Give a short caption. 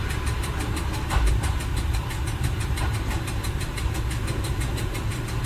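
Diesel engine of a Y1 railcar running steadily, heard from inside the driver's cab as the railcar rolls along the track. A few sharp clicks stand out.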